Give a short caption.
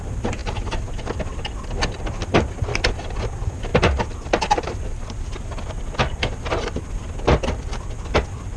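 Hobby knife blade scraping old sticker remains off a hard plastic toy playset: faint, irregular scratches and clicks.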